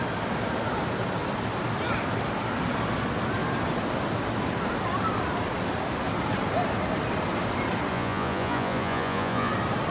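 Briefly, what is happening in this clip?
Steady rush of churning water in an indoor water park's lazy river, with scattered distant voices of children and adults over it.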